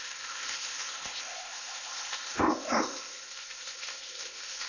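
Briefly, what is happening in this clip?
Sliced onions sizzling as they fry in hot oil in a pan, stirred with a metal spoon: a steady high hiss.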